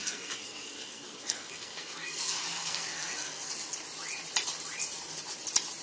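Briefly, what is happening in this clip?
Battered fish pieces deep-frying in hot oil in a kadai.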